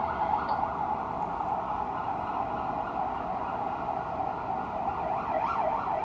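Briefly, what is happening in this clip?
Police car siren on a marked Ford Crown Victoria Police Interceptor, sounding while the car runs Code 3 to a call.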